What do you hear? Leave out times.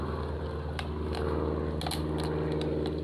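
Dog gnawing and crunching a raw venison rib, with repeated sharp cracks of bone and chewing noises, over a steady low droning hum.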